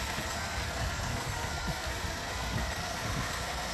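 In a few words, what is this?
car engine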